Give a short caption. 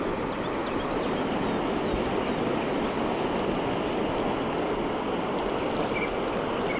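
Steady rushing outdoor background noise with faint, scattered high bird calls.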